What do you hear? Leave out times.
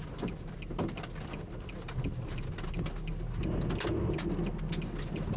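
Rain during a tornadic thunderstorm.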